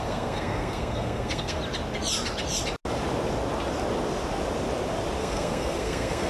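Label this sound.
outdoor ambience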